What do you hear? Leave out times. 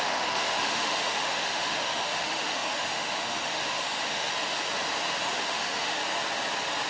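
Japanese ōzutsu (large tube firework) spewing a tall jet of sparks: a steady, loud, rushing hiss of burning gunpowder.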